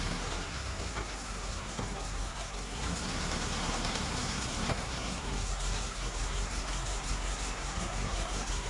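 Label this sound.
van engine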